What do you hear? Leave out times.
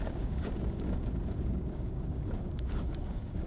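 Four-wheel drive vehicle heard from inside the cabin while driving on an unsealed dirt track: a steady low rumble of engine and tyres, with a few sharp rattles or knocks.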